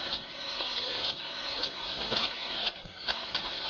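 Desktop printer running a print job: a steady mechanical whirr with regular clicks about twice a second, cutting off suddenly near the end.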